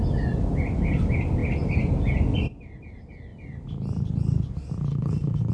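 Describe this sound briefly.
A cat purring close up.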